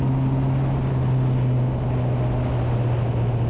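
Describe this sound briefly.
Honda CB1000R's inline-four engine running at a steady, even pitch over a constant rushing noise.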